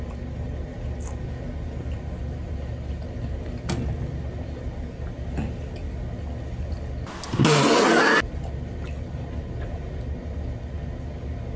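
A steady low hum with faint mouth and eating sounds from a person chewing. About seven and a half seconds in comes one loud rushing noise that lasts about a second.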